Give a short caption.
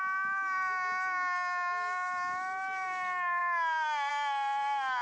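A man wailing in a long, high-pitched cry. The note is held steady.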